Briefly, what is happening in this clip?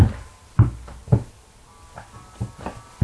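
Footsteps of chunky-soled sneakers on wooden floorboards: a dozen or so separate dull knocks, irregularly spaced, as the wearer steps and shifts his feet.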